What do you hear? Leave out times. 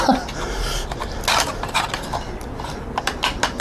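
Scattered clicks and clatter of a laptop-size hard drive in its metal bracket being worked loose and lifted out of a small aluminium-and-plastic PC case.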